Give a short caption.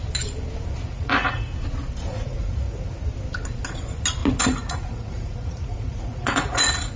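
Chopsticks and a metal spoon clinking against a stainless steel mixing bowl and small dishes, in short clusters of sharp clicks.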